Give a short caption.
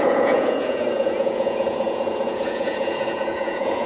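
Radio-controlled wheel loader's sound module playing a simulated diesel engine drone.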